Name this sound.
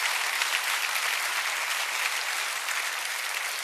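audience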